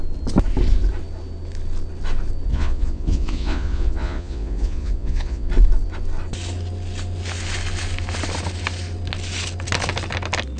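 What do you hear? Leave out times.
Silicone spatula stirring and scraping sticky hotteok dough in a glass mixing bowl, with scattered knocks against the bowl.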